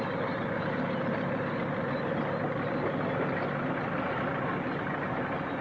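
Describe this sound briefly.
Tractor engines running with a steady drone while clearing land.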